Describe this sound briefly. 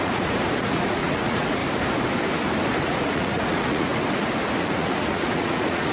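Waterfall: the steady rush of falling water, an even hiss that never rises or falls.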